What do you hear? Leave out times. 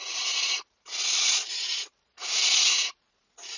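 Barn owl chicks giving their hissing begging calls.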